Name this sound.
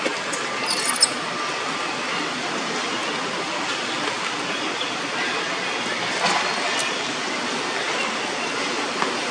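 outdoor ambience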